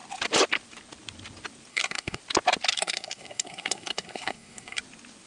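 Scattered light clicks, taps and short scrapes of small screws and a 3D-printed plastic turntable base being handled while a lever-arm microswitch is bolted on.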